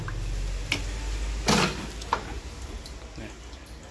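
Dish rack of a Panasonic NP-TR6 dishwasher being pulled out and handled: a few clicks and knocks from the rack, the loudest a little under two seconds in, over a low rumble.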